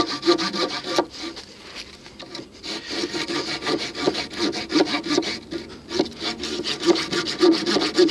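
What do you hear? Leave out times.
Saw blade of a Victorinox RangerGrip 130 mm pocket knife cutting through a wooden pole in quick back-and-forth strokes.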